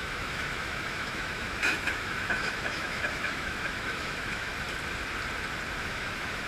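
Steady rush of a shallow gorge stream running over rocks, with a few light clicks and knocks about two seconds in.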